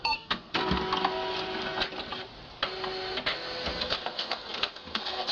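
Inkjet printer printing: the paper-feed and print-head mechanism running with a rapid, irregular series of clicks and clacks. A loud short clack with a brief high tone comes near the start, and a steady hum tone joins about halfway through.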